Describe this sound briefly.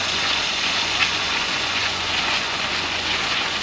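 Kachoris deep-frying in hot oil: a faint, steady sizzling hiss broken by scattered small crackles and pops.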